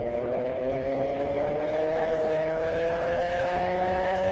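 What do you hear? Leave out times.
Racing kart engine at full throttle, heard from onboard, its pitch climbing steadily as it accelerates.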